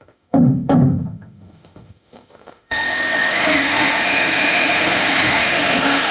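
Two sharp knocks about half a second in, a rubber mallet striking a punch to mark a hole. From about two and a half seconds in, a cordless drill runs loud and steady, its motor pitch rising and falling as it bores into fiberglass-covered wood.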